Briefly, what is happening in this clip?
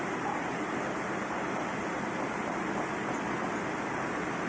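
Large band sawmill running steadily, its blade sawing through a merbau log. A loud, even noise that does not let up.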